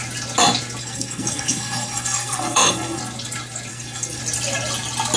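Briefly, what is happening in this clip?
Cognac being poured from a glass bottle into two snifter glasses, a faint trickle broken by a few sharp glass clinks.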